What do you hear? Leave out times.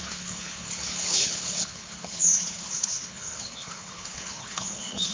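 Outdoor ambience: a steady low hum like a distant engine.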